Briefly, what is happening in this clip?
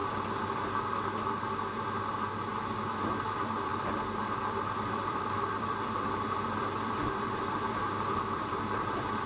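Hoover Dynamic Next front-loading washing machine running steadily, its drum motor turning and tumbling wet laundry in water with a constant hum.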